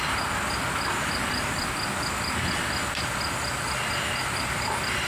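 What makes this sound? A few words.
cricket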